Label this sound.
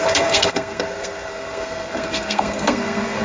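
metal handling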